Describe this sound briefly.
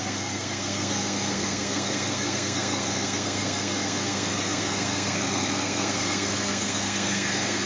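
Milling machine running with its spindle bit cutting into an aluminium bar.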